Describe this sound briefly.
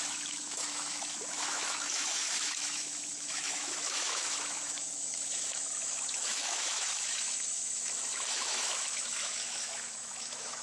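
Small waves lapping and splashing irregularly against the stones at a rocky lake shore.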